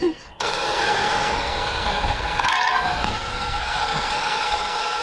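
The Ariel Nomad's winch is reeling in its line with a steady whine over the car's running engine, dragging the shovel used as an anchor out of the turf. The sound starts abruptly about half a second in, with a brief rougher patch near the middle.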